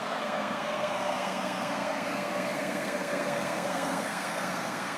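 Red electric locomotive hauling a train, approaching slowly: a steady running noise with a few faint humming tones, and a faint high whine that rises about four seconds in.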